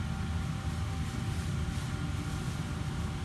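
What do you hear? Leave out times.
Steady low drone of commercial kitchen ventilation and equipment with a faint steady whine above it.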